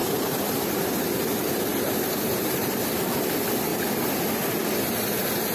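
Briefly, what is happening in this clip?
Waterfall water rushing steadily: a loud, even noise with no breaks.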